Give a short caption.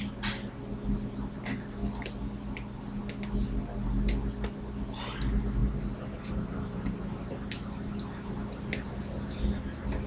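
Scattered soft clicks, taps and fabric rustles from hands and a sweatshirt as a person signs.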